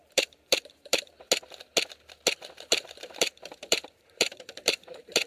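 Gas airsoft pistol firing single shots at a steady pace, about two sharp cracks a second.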